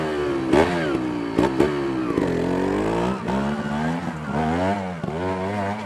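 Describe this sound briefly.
Trials motorcycle engine revved in quick blips, its pitch rising and falling again and again as the bike climbs.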